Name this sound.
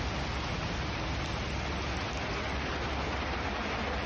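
rain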